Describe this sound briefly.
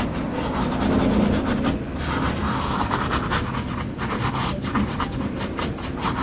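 A stiff bristle flat brush scrubbing and dabbing acrylic paint onto canvas in quick runs of short strokes, blending soft clouds into the sky.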